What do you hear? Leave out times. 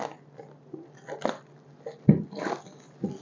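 Plastic shrink wrap crinkling and crackling in irregular bursts as it is torn and peeled off a pen box.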